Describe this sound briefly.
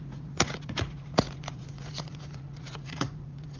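A stack of 1994 Topps baseball cards being flipped through by hand: irregular crisp flicks and snaps as each card slides off the stack and against the others.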